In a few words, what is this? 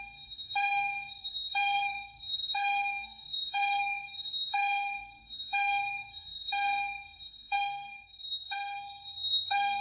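fire alarm chime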